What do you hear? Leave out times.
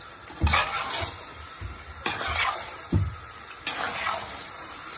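A metal spoon stirring raw boneless chicken pieces through hot oil and tomato-onion masala in a metal pot, with irregular scrapes against the pot over a steady sizzle. The chicken is being seared on full flame until it changes colour.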